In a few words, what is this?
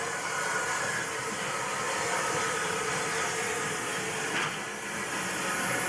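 steam locomotive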